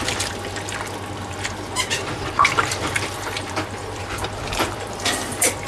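Wooden spatula stirring a chunky meat-and-vegetable stew in broth in a cast-iron Dutch oven: wet squelching and sloshing of the pieces, with scattered sharper knocks, the loudest about two and a half seconds in and again near the end.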